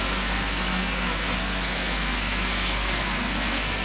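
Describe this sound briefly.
Automatic metal-polishing machine running, its large polishing wheel spinning against a cast metal part: a loud, steady noise.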